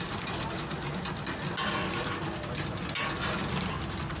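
Carving knife and fork working meat on a rotisserie spit: scattered metal clicks and scrapes, the two loudest just under two seconds in and just after three seconds in.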